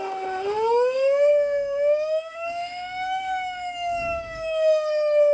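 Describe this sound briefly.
Simulated siren played by a DIY ESP32 RC engine sound and light controller in a Tamiya King Hauler model truck. It is a slow wail.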